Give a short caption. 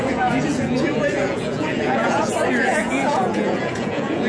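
Chatter of many people talking at once in a large hall, several conversations overlapping.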